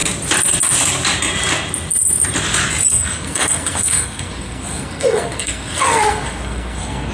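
Plastic baby walker rattling and clicking as its wheels roll over a concrete floor, with light high-pitched jingles, then a baby gives two short whimpers that fall in pitch, about five and five and a half seconds in.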